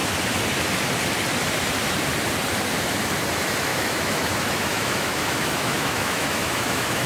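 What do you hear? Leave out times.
Spring water gushing from a cave and tumbling down a rocky creek bed as a foaming whitewater torrent, a steady, even rush.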